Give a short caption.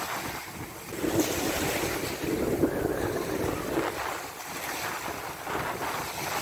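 Small waves washing up onto a sandy beach and running back.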